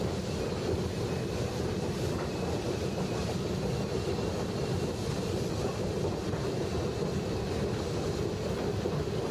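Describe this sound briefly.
Steady running noise in the cab of steam locomotive B3 No.130 under way, with the wheels clattering over the rails.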